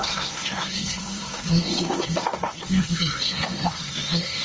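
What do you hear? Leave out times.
Tap water running from a kitchen faucet into a sink while dishes are washed by hand, with frequent short clinks and knocks of plates and pans.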